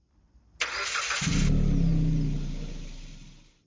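A vehicle engine starting: a short rattling crank about a second in, then a low engine hum that fades away.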